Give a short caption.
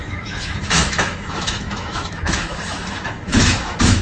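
A few short kitchen knocks and clatters of a spatula and dishes as frosting is scooped from a glass measuring cup and spread on a cake.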